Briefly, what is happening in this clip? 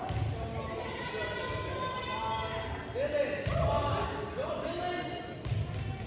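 Volleyball rally in a gym hall: ball hits and players' and spectators' shouts and cheers echo.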